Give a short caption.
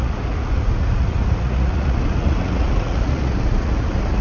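Road traffic on a city street.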